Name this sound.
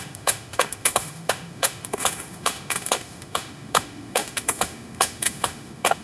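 hatchet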